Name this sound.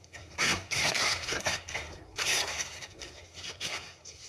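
handling noise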